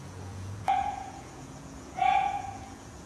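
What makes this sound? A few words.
dog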